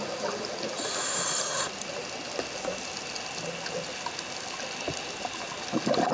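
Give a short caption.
A scuba diver breathing through a regulator underwater.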